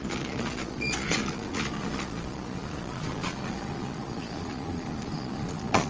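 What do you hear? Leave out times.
Coins clicking into a drink vending machine's coin slot.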